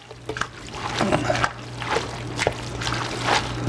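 Sauced lo mein noodles being tossed and stirred in a stainless steel bowl: irregular wet, sticky squishing and scraping strokes, with a louder stroke near the end.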